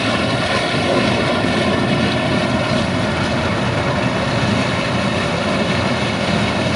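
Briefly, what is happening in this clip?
Case IH 2166 Axial-Flow combine running as it harvests corn.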